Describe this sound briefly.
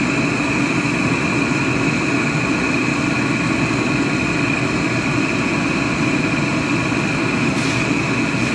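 A steady hum and hiss with some faint tones throughout.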